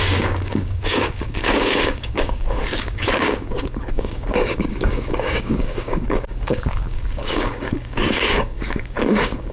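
Close-miked eating: a bite into a beef-patty burger with lettuce at the start, then steady chewing, with short crunchy chews about once or twice a second.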